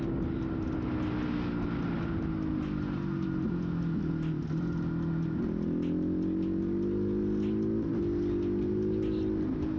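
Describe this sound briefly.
Motorcycle engine on the move.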